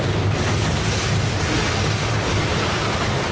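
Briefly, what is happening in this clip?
Freight train of boxcars rolling past: a steady rumble of steel wheels on the rails with a few sharp clacks over rail joints.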